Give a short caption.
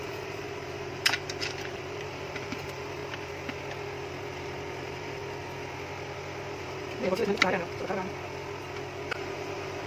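Scattered small clicks and taps of plastic stand-fan base parts and bolts being handled and screwed together by hand, over a steady hum.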